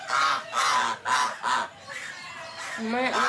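Domestic geese honking close by, a run of loud calls about two a second, with a longer call near the end that slides in pitch.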